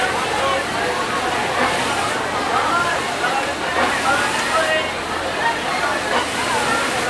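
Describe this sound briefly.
Steady din of a garment factory sewing floor: an even hum of running industrial sewing machines, with several voices talking over it.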